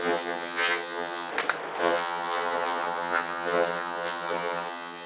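A large sphere built from plastic baskets rolling over asphalt: a steady rough clatter with irregular sharp clicks, fading out near the end.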